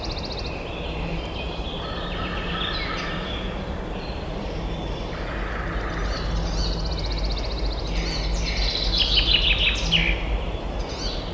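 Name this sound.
birds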